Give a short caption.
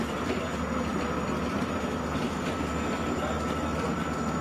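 On board an ADL Enviro400 double-decker bus being driven hard: the diesel engine drones steadily under a wash of road noise.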